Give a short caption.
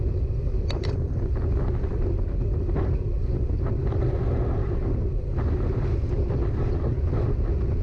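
Steady loud rumble of a bike being ridden: wind on the microphone and road noise, with scattered clicks and rattles.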